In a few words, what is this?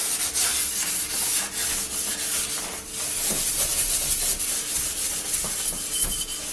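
scrubbing pad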